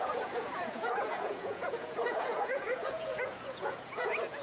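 Many dogs barking and yelping together, a constant overlapping chorus of short calls.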